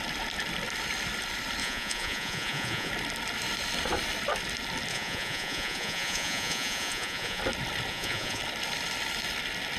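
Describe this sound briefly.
Underwater ambience recorded through a camera housing.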